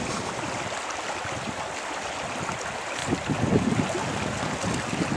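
Small creek flowing over shallow riffles, a steady rushing, with gusts of wind buffeting the microphone a few times.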